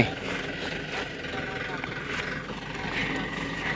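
Loaded truck's engine running steadily at low speed, heard as a quiet, even rumble while it crawls along a narrow field track.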